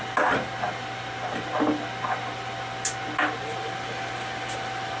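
Two sharp metallic clanks about three seconds apart, with a few softer knocks between, as the lid of an Anvil Foundry all-in-one electric brewing kettle is handled. A steady low hum runs underneath.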